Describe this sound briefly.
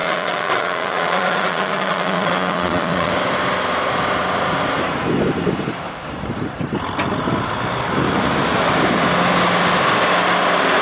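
Diesel engines of a Kubota farm tractor and a rice combine harvester running, a continuous steady drone.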